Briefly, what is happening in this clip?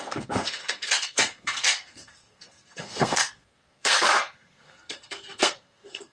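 Someone rummaging through fishing tackle: irregular rustling, rattles and sharp clicks of boxes and packets being handled.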